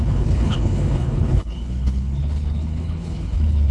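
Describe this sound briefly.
Engine and road rumble inside a Chevrolet S10 pickup's cabin while driving.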